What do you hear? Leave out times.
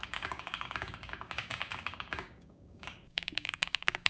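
Typing on a Cykle7 custom mechanical keyboard with filmed, lubed Akko V3 Pro Creamy Black switches, a PC plate, full foam and PBT keycaps.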